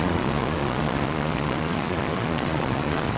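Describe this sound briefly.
Steady city street noise: a continuous rush of traffic, with a few faint clicks.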